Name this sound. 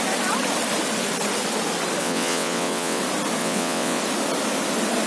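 rushing water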